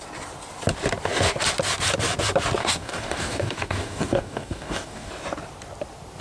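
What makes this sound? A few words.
drill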